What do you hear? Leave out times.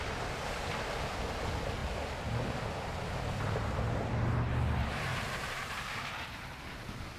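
Jeep Wranglers driving one after another through a shallow river crossing: the tyres throw up spray in repeated surges of splashing over the low run of their engines.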